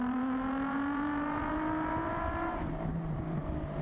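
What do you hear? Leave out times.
Nissan 350Z's VQ35DE V6 through a Japspeed K1 cat-back exhaust and Y-pipe, heard right at the tailpipe.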